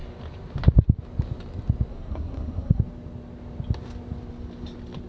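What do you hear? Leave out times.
Hands handling a truck cab's hard plastic dashboard and fabric seats: irregular clicks, taps and rustles.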